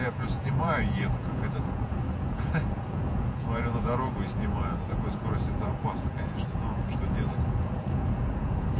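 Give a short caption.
Steady low rumble inside the cabin of a Toyota Land Cruiser Prado 150 with the 2.8 turbodiesel, cruising at highway speed of about 130 km/h with the engine near 2,000 rpm.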